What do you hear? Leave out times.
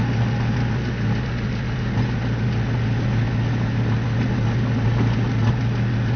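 Crawler dozer's diesel engine running steadily under load as the blade pushes dirt, heard from inside the cab, its pitch rising and falling slightly, with a few faint knocks.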